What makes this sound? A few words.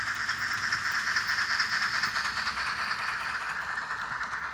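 model train sound decoder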